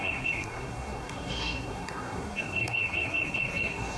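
A songbird singing a quick run of five or six slurred, whistled notes, once at the start and again near the end, with a few other short chirps in between, over faint outdoor background noise.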